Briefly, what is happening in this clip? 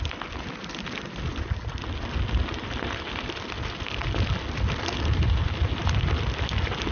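Bicycle tyres rolling over a gravel track as the bike is towed by a running dog: a steady crackling crunch with scattered sharp ticks of stones.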